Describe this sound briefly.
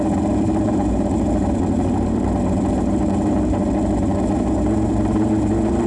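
Air-cooled Honda four-cylinder racing motorcycle engine warming up at a steady, loud idle.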